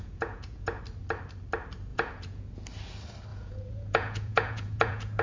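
The number 3 connecting rod of a torn-down small-block Chevy 350 clacking against its crankshaft journal as it is rocked back and forth by hand: sharp metallic clicks about three a second, a pause of nearly two seconds, then faster clicking. The looseness comes from a spun number 3 rod bearing, the cause of the engine's rod knock.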